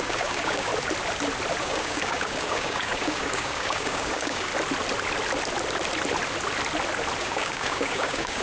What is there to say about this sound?
GLUCKERN 12SEK
babbling, brook, creek, flow, gurgle, liquid, relaxing, river, stream, trickle, water